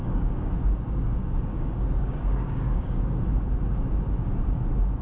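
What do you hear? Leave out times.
Steady road noise of a car driving at a constant speed: an even, low tyre-and-engine rumble with no sharp events.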